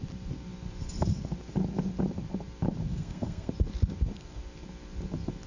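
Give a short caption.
Steady electrical mains hum from the church sound system.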